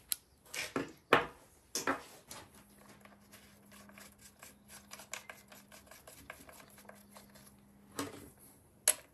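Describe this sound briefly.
Scattered sharp clicks and knocks of handling.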